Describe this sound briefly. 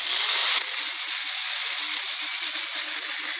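About nine quick hammer blows on steel over an anvil, each ringing.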